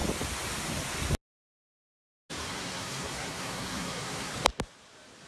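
Wind buffeting the microphone over crashing surf, cut off abruptly; after a second of silence, the steady rush of storm floodwater pouring through the open spillway gates of a concrete dam, with a couple of sharp clicks about four and a half seconds in, after which the rush is quieter.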